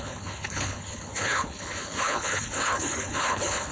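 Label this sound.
sprayer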